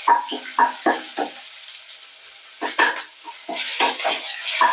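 Steel spoon stirring and scraping a dried-chili, garlic and shallot paste with curry leaves frying in oil in a nonstick kadai. A run of short scrapes and taps on the pan comes in two bursts, over a sizzle that swells about four seconds in.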